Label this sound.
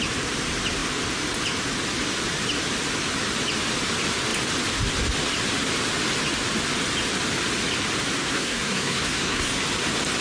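noise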